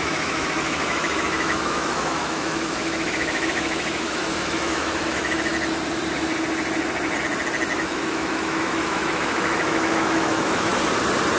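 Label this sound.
jet engine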